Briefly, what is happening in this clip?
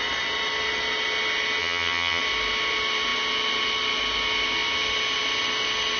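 Hericaine H10 cordless stick vacuum switched on.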